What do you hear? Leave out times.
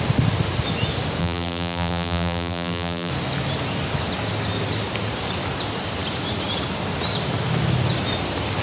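Small birds chirping in short, scattered high notes over a steady low background rumble.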